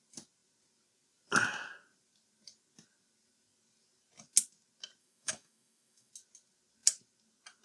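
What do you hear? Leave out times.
Small metal clicks and ticks of a hand tool working a screw and nut into a can mounted on a tube-radio chassis, irregularly spaced.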